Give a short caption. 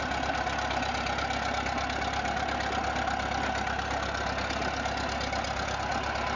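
Caterpillar D7 crawler dozer's diesel engine running steadily as the machine crawls along.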